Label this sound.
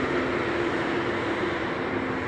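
jet engine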